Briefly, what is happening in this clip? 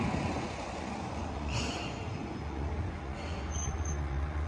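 Two-car Isumi Railway diesel railcar train running into a station platform, its wheels rumbling on the rails.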